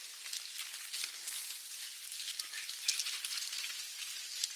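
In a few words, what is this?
dry leaves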